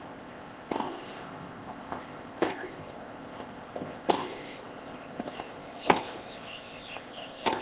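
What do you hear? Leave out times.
Tennis rally on a hard court.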